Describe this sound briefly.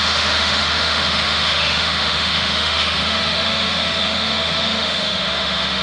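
John Deere 4240 tractor's six-cylinder diesel engine idling steadily.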